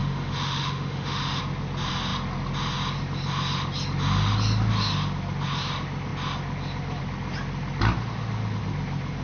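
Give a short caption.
Nissan Patrol's RD28 2.8-litre six-cylinder diesel engine running at low revs as the vehicle is reversed, its note rising and falling.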